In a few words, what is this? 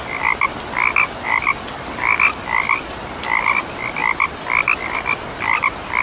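frog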